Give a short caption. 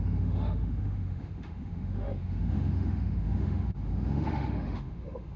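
Lifted Ford F-250 pickup's engine running with a deep, steady rumble under light throttle as the truck crawls up ramps onto a flatbed trailer.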